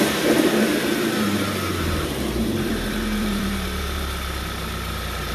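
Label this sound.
car engine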